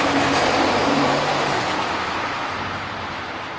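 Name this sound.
car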